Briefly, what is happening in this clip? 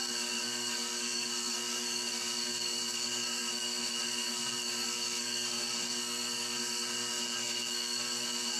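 Electric potter's wheel spinning with a steady electrical hum and whir, while a trimming tool shaves the leather-hard clay of a small cup.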